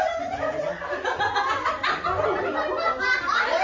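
A group of people laughing and talking.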